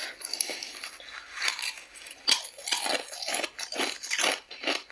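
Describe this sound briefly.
Ice being bitten and chewed.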